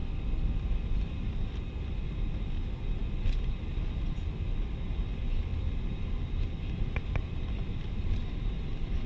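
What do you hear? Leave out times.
Airbus A320 takeoff heard from inside the cabin over the wing: jet engines at takeoff thrust with a heavy rumble from the wheels on the runway.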